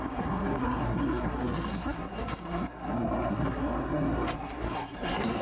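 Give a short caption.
Doosan DX55 mini excavator running under work: a steady engine hum with frequent metallic clanks and rattles from the machine.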